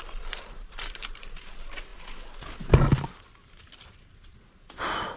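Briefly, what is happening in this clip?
Branches and dry leaves rustling and crackling as someone climbs through a thicket.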